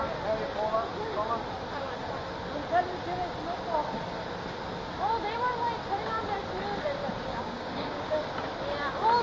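Indistinct chatter of several people talking at a distance from the microphone, over a steady rushing background noise.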